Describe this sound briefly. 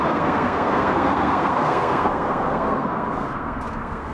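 A car driving through a road tunnel.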